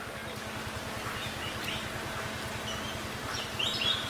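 Soft drink glugging steadily as it is poured from a plastic bottle straight into an open mouth, with a few short bird chirps over it.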